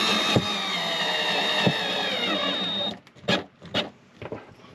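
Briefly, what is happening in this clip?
Cordless drill driving pan-head screws down through aluminum tubing into the floor, in two long runs and a short one, its motor whine dropping in pitch during each run as the screw bites and tightens.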